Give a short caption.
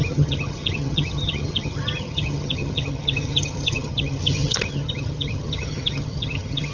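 Hands working a wet cast net on the ground, with rustling, handling knocks, clicks and drips of water.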